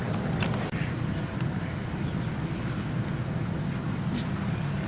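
Steady low outdoor background rumble on the microphone at a duck pond, with a brief drop in level just before a second in and a few faint clicks.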